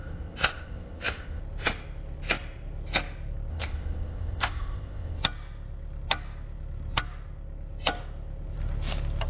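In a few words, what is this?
hydraulic hammer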